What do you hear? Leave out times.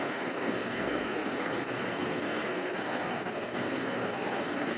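Crickets trilling in a steady, high, continuous chorus, with faint distant howler monkey calls wavering underneath at times.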